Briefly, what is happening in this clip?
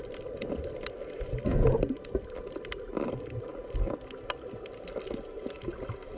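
Muffled underwater sound from a submerged camera. Water gurgles and churns against the housing.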